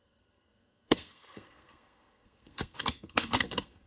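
MPA bolt-action .308 rifle firing one Federal round, a single sharp shot about a second in with a ringing tail, the primer going off normally. The bolt is then worked in a quick run of metal clacks, with two lighter clicks near the end.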